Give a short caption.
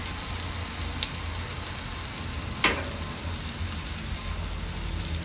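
Italian sausages and onions sizzling steadily on a Blackstone flat-top griddle, with a few sharp knocks.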